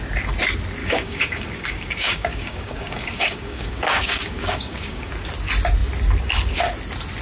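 Clear glitter slime mixed with lipstick being squeezed and folded by hand: faint, irregular wet squishing clicks, the loudest about four seconds in.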